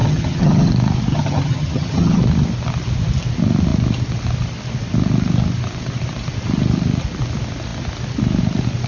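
Domestic cat purring softly, the purr swelling and fading with each breath about every one and a half seconds.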